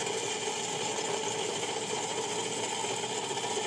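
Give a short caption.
Simex PLB 200 excavator planer's 30 mm-wide cutting disk grinding a slot into asphalt.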